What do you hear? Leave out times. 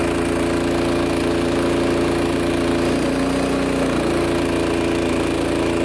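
Gas engine driving the truck's water pump, running steadily under load while it supplies a fire hose.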